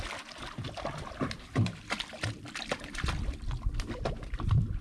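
Water sloshing against the side of a small boat, with scattered clicks and two louder low knocks, one about two seconds in and one near the end, as fishing line and tackle are handled over the side.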